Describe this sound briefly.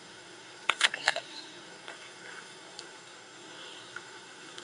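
Sharp water splashes and knocks from a small Australian bass, hooked on a surface lure, thrashing as it is brought alongside a kayak.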